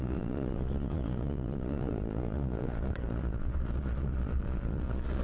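Heavy wind buffeting on the microphone of a motorcycle riding at road speed, a steady low rumble with the bike's engine and tyre noise underneath.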